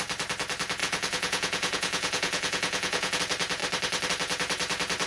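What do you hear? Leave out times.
Vacuum tube Tesla coil with a GU-81 tube in staccato mode, its spark discharges making a fast, even, rattling buzz.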